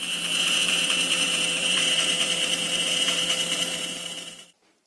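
Bandsaw running and cutting a notch into a plywood panel fed against the fence: a loud, steady machine sound with a hiss over it, which stops shortly before the end.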